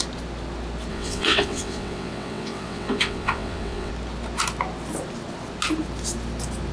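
Gloved hands handling a Focusrite Scarlett Solo audio interface and plugging an XLR cable into its front input: scattered short plastic-and-metal clicks and taps, the sharpest about a second in, over a faint low hum.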